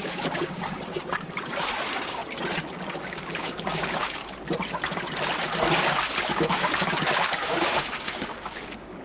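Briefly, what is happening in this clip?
Sea water splashing.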